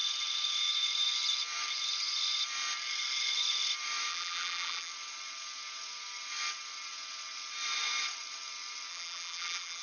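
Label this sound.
belt sander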